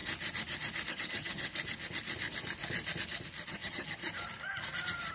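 Hand wire brush scrubbing a steel brake pad guide clip clamped in a bench vise, in fast back-and-forth strokes at about seven a second, scouring off old brake dust and corrosion.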